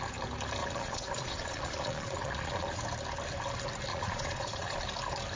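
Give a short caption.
Water trickling steadily in a small tabletop fountain, falling in thin streams from one little pot to the next and splashing into the basin below.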